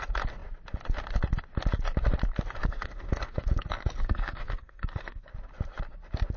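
Camera strapped to an Alaskan Malamute's harness knocking and rattling as the dog trots, giving a steady run of irregular thumps and clicks.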